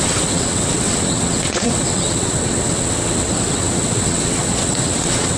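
Steady high-pitched drone of insects singing in the creekside vegetation, with one sharp click or snap about two seconds in.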